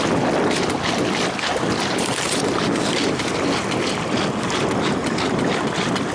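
Wind buffeting the microphone in gusts, with water splashing against the tube of an inflatable boat under way in choppy water.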